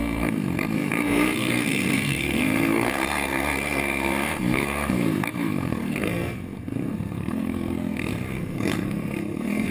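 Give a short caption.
Suzuki LT-R450 quad's single-cylinder four-stroke engine running hard under race riding, its pitch repeatedly climbing and falling as it is revved, shifted and backed off.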